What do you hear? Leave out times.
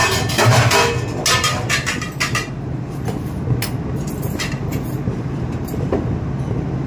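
Dishes and metal cutlery clattering and clinking.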